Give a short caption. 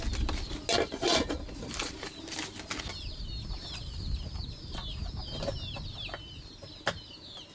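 Scattered clicks and knocks throughout.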